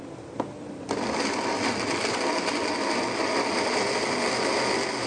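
Meco personal tumbler blender switched on about half a second in, its motor then running steadily as it blends raw peeled shrimp and egg into a paste for shrimp balls.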